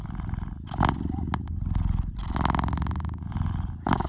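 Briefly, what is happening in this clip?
Domestic cat purring steadily.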